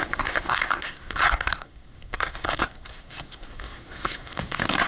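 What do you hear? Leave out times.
Kinder Joy eggs being unwrapped by hand: the thin plastic film wrappers crinkling and tearing as they are pulled off, and the sealed lid peeled away from a plastic egg half, with many sharp clicks and taps from the plastic shells.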